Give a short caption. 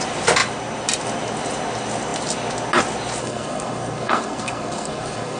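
Kitchen knife chopping on a wooden cutting board, mincing raw tuna and slicing green onions: sharp knocks of the blade on the board.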